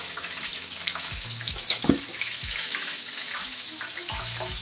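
Breaded chicken pieces deep-frying in hot oil in a wok: a steady crackling sizzle. A few short knocks and clicks, the loudest about two seconds in, come as the pieces are lifted out onto a rack.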